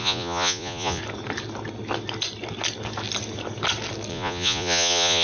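Close-up wet eating sounds: open-mouthed chewing and lip smacks in quick short clicks, and rice and pork curry being squished and mixed by hand. About five seconds in there is a louder, longer wet squelch.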